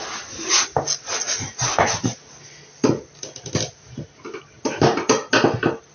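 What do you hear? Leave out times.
Irregular sharp clicks and taps, with two longer stretches of scraping and rustling, from hand-working tools and parts at the thermostat end box of an electric baseboard heater.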